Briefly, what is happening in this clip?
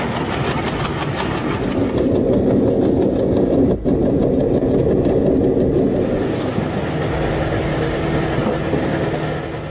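Wood chipper running under load as branches are fed into it, a steady mechanical din.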